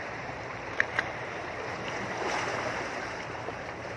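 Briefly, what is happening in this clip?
Steady wash of sea waves and wind. A few sharp small clicks come from a fishing rod and line being handled.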